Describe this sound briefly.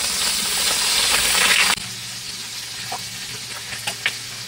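Chicken breasts and diced onion sizzling in a frying pan while a slotted spatula stirs the onion.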